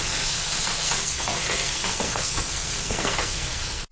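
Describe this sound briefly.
Yam stalks and prawns in a wet masala sizzling in oil in a nonstick kadai, stirred with a wooden spatula, with short scrapes over the steady hiss, as the liquid cooks down.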